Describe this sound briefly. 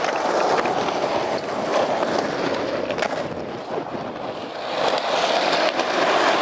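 Skateboard wheels rolling over concrete, with sharp clacks of the board popping and landing scattered through.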